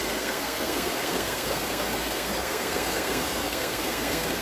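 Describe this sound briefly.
Steady splashing and trickling of water from a turning wooden water-scooping wheel, its buckets spilling water as they come over the top.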